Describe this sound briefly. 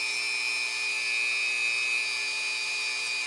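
Dremel rotary tool running at a turned-down speed, buffing a pitted chrome part with metal polish: a steady high whine.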